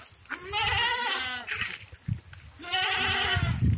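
Goats bleating while waiting to be milked: two long bleats with a wavering pitch, after the tail of another at the very start. A low rumble comes up near the end.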